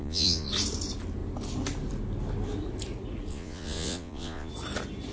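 Close-up eating noises: chewing with a few short, sharp wet smacks of lips and fingers, about half a second in and again near the end.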